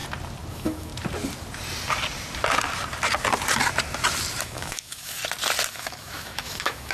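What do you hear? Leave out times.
Hands working a rubber fuel line and its fittings on a small engine.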